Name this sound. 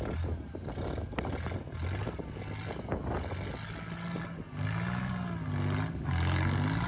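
SUV engine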